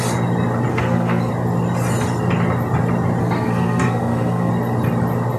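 Steady low hum with a few faint soft taps as hands flatten a ball of corn-flour dough on a greased metal baking tray.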